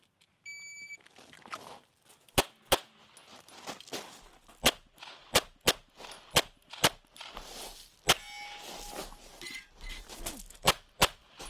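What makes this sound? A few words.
pistol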